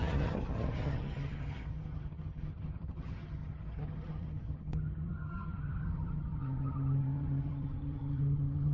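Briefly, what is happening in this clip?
Cars driving on a race circuit, their engines heard along the track.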